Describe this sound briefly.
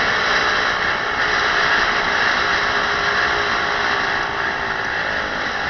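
Suzuki Let's 4 scooter's small four-stroke single-cylinder engine running at a steady cruise, with a constant drone over a rush of wind and road noise.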